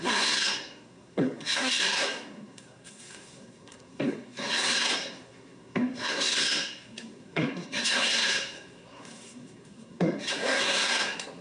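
Vintage Stanley No. 3 Type 15 corrugated-bottom bench plane planing the edge of a red oak board and taking curled shavings. Six strokes, each a sharp bite as the iron enters the wood followed by about a second of hissing cut.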